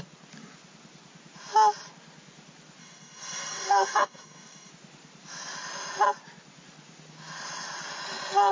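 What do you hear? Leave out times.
Canada geese honking: many short, sharp single honks and clucks.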